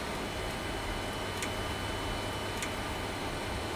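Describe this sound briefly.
Steady cockpit noise of a Boeing 747-400F rolling out and taxiing after landing: engine and airflow rumble with a low hum and a few faint clicks.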